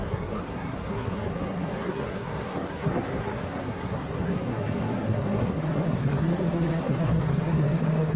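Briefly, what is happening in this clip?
Motorboat engines droning.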